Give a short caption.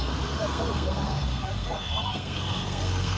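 Highway traffic heard from a moving bicycle: a steady low rumble with passing vehicles.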